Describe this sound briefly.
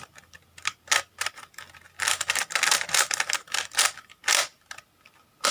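Plastic 3x3 Rubik's cube being turned by hand.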